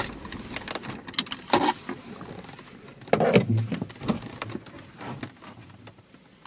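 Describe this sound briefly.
Clicks and rustling inside a parked car as the driver unbuckles her seatbelt.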